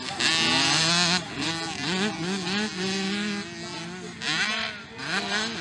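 Small two-stroke mini motocross bike engines revving up and down as the riders accelerate and shift, loudest about half a second to a second in as a bike passes close.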